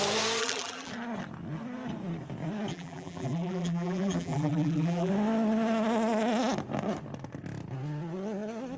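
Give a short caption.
Rally cars' turbocharged engines at full throttle, the pitch climbing and dropping sharply again and again as they shift through the gears.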